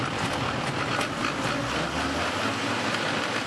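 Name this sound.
stone crusher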